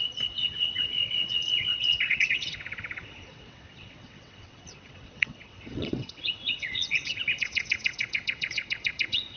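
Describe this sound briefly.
Small birds calling and singing, faint: short high chirps and several fast trills of rapidly repeated high notes, coming and going with short quiet gaps.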